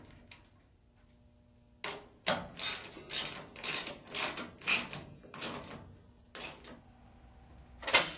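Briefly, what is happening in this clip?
Load'N'Go long-bed truck drawer rolling in and out on its bearing rails: several long rolling rumbles with sharp metal clunks, and runs of separate clicks and knocks in between.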